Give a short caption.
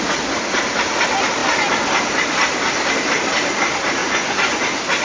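Nilgiri Mountain Railway steam locomotive letting off steam: a loud, steady hiss with scattered faint clicks.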